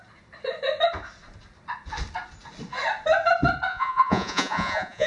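Wordless vocal cries and groans from someone who has just taken a sip of a foul, chili-laced prank drink, with a few thumps of movement.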